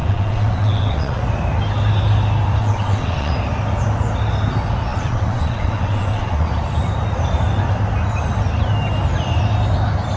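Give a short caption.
Outdoor ambience: many small birds chirping on and off over a steady low rumble.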